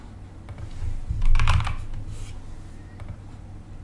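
Typing on a computer keyboard: a few scattered keystrokes, with a quick cluster of louder ones about one and a half seconds in.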